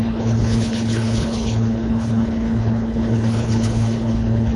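A steady low electrical hum, with faint soft sounds of hands pressing and pulling bread dough into balls.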